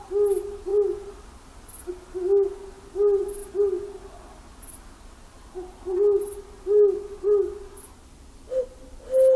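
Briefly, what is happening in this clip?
Owl hooting.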